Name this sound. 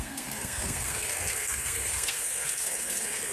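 hail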